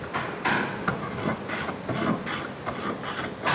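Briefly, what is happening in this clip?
Metal hand plane (jack plane) shaving a wooden board.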